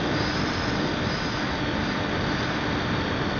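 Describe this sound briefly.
Electric motor and propeller of a Raptor FPV model plane heard from the onboard camera: a steady droning whine over rushing wind noise, holding nearly constant throttle.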